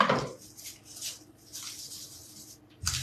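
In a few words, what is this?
paper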